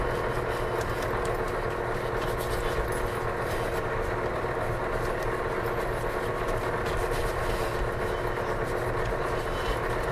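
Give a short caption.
A faint, steady hum with light scattered crackles: quiet room tone.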